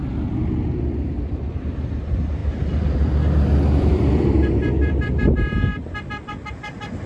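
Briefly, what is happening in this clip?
Farm tractors driving past one after another, their diesel engines rising as each one nears and fading as it goes by.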